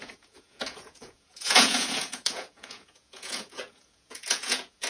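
Dried wallpaper paste crackling and a plastic water ball rustling in irregular bursts as the ball is peeled by hand off the inside of a pasted jute-cord sphere, the cord coming free from the ball. The loudest burst comes about two seconds in.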